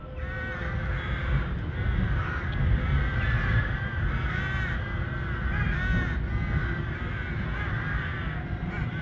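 Several crows cawing over one another, call after call, over a low, steady rumble.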